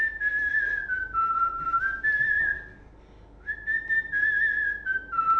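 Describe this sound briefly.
A person whistling a slow tune in four phrases with short pauses between them, the notes held steady and stepping up and down.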